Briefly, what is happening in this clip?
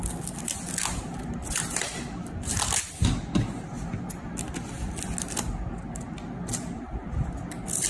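Clear packing tape being peeled off its roll in short tugs.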